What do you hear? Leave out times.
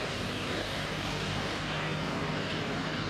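Farm tractor engine running steadily as the tractor drives along the road and passes close by.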